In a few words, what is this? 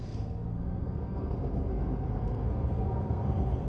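bus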